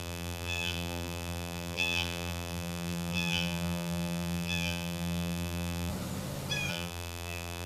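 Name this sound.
animal call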